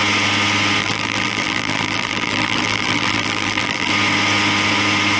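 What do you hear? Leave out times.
Homemade tin-can oil centrifuge spinning in a bucket at about 6500 rpm, running steadily at speed with a constant hum and a high whine.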